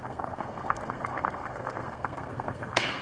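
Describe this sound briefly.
Stew bubbling steadily in a cauldron, with scattered small pops and crackles of a wood fire.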